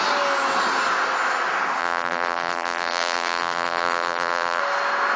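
Brushless electric motor and small propeller of a radio-controlled Electrasport plane running under power overhead, a steady thin whine that drops out briefly about two and a half seconds in, over a steady hiss.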